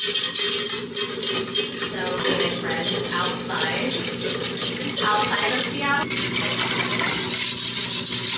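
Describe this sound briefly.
Wire whisk beating and scraping in a stainless-steel saucepan, a fast run of metal-on-metal clinks, as a roux and milk are whisked into a béchamel.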